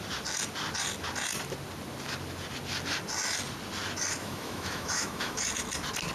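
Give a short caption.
Scissors snipping through the loops of a wool-yarn pompom.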